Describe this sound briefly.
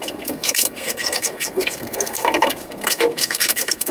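Hand tools and small items clicking, tapping and clattering as they are handled on a plywood floor.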